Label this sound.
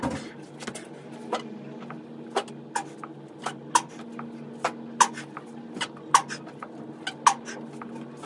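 clicks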